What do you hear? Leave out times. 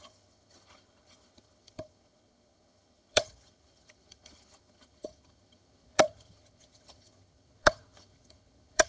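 Varusteleka Skrama bush knife chopping into a log.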